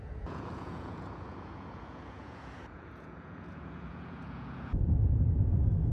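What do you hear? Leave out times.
Diesel locomotive engines rumbling low and loud as the train moves.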